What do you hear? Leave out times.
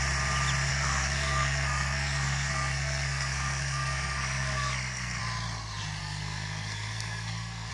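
Yanmar EF454T tractor's diesel engine running steadily while pulling a disc plough through the soil. It grows louder as the tractor passes close.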